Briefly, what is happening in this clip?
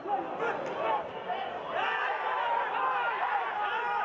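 Shouting and calling voices on and around a football pitch during live play, with now and then the thud of the ball being kicked.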